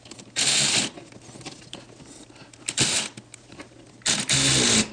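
Milwaukee cordless ratchet running in three short bursts, about half a second, a brief one and then a longer one, as it tightens a hose clamp on a heater hose.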